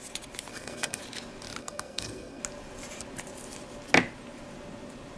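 Hands handling a plastic Play-Doh tub on a wooden table: light clicks and taps, with one louder knock about four seconds in.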